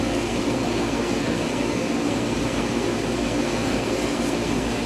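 Steady machine-like hum with a hiss over it, unchanging throughout.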